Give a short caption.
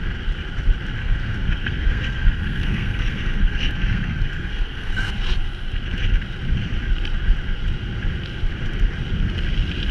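Mountain bike being ridden, heard from a camera mounted on the rider or bike.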